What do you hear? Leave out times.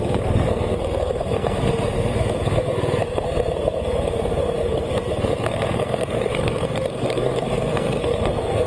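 Old motorcycle's engine running steadily while the bike is ridden along, heard close up from a camera mounted on the bike.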